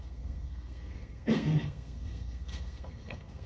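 A single cough about a second in, over a steady low hum of room noise, followed by a couple of faint clicks.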